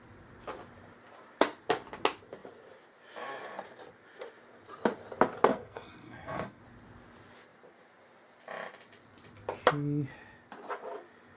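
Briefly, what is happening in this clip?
Small hand tools and screwdriver bits handled on a table: scattered sharp clicks and taps, a few in quick runs of two or three, with soft rustling between.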